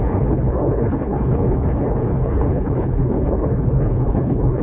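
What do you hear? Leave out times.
Steady running noise of a Tokyu 9000 series electric commuter train heard from inside the car: a loud, even rumble of wheels on rail and running gear at a steady speed.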